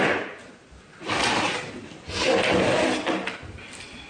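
Cardboard shipping box being handled and opened by hand: a sharp knock at the start, then two stretches of cardboard scraping and rustling.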